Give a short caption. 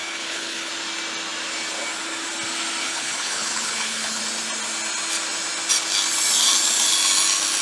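Band saw and shop vac running, with the saw blade cutting a circle out of plywood.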